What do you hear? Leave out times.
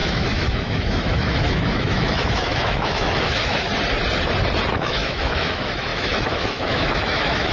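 Hurricane-force wind blasting across the microphone: a loud, unbroken rush of noise that rises and falls a little in strength.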